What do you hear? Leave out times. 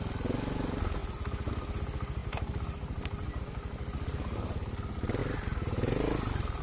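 Trials motorcycle engine running steadily, heard close up from on the bike.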